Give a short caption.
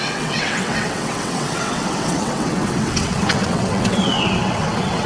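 Outdoor ambience with a steady hiss and short animal chirps: a quick ticking call early.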